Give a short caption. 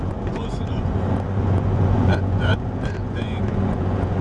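Steady engine and road drone inside the cabin of a 1998 Jeep Cherokee on the move, a constant low hum under road noise, with a man's voice breaking in now and then.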